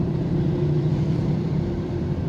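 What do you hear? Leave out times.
Steady low rumble of engine and road noise heard from inside the cabin of a moving car.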